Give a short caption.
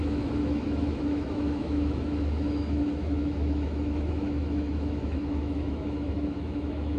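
Container freight train hauled by a WAG-9 electric locomotive, its wagons rolling past with a steady low rumble and a constant hum, getting slowly quieter as the train pulls away.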